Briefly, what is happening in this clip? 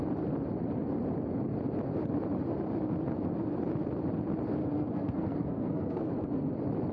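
Steady wind rushing over the microphone of a moving electric bike, with a constant low hum underneath.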